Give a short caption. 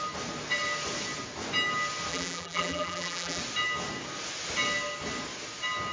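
Steam hissing in the cab of a Baldwin 2-10-0 steam locomotive.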